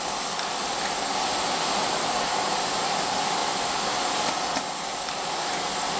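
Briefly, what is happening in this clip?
Loud, steady mechanical drone with an airy hiss from running workshop machinery. It goes on without rhythm or pause, and no separate strokes of the labeling machine stand out above it.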